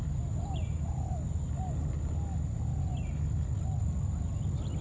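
Short rising-and-falling animal calls, roughly one or two a second, over a steady low rumble and a constant high hiss.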